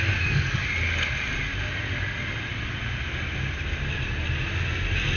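Motorcycle engine running steadily under way, with wind and road noise on the bike-mounted microphone.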